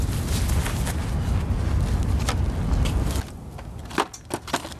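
A steady low outdoor rumble that drops away about three seconds in, then one sharp smack followed by three lighter hits: thrown eggs striking.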